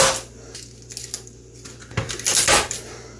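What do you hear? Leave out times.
Garlic cloves being broken apart and peeled by hand, the papery skins crackling in short bursts.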